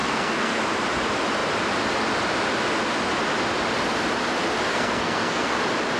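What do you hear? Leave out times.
A steady, even rushing of water, with no change in level.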